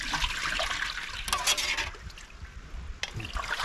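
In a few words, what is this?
pouring liquid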